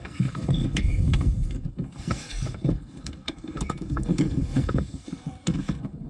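Wire cutters being worked onto the wires at the back of an RV electrical outlet: handling rustle and small clicks, then one sharp snip near the end as the wires are cut.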